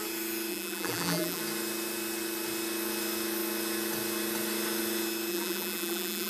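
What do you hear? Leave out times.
Handheld Dremel-type rotary tool running at speed with a steady whine, its small bit scrubbing rust off a steel clock frame with a gritty hiss.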